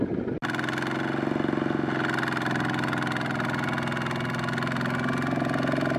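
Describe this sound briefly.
Two-wheel walk-behind tractor's single-cylinder diesel engine running steadily under load as it pulls a trailer of rice sacks through mud.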